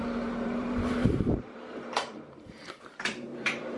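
A steady fan-like hum with a single held tone cuts off abruptly about one and a half seconds in. Then come several sharp clicks and knocks.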